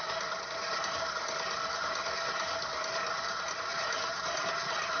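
KitchenAid Artisan stand mixer running on speed 2, its dough hook kneading a stiff bread dough in the steel bowl: a steady motor whine.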